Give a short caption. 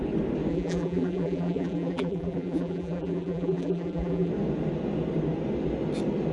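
A steady low rumbling noise fills the shop throughout.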